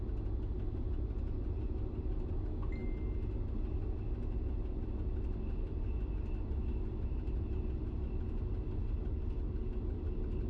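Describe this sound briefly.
MVTV-2 overhead-line maintenance railcar's diesel engine running steadily, a low drone heard from inside the cab.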